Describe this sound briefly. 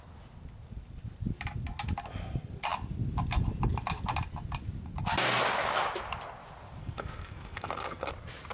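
Gunshots on a shooting range.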